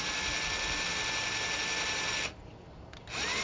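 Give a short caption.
Cordless drill with a small bit drilling weep holes in a metal bottom-rail extrusion.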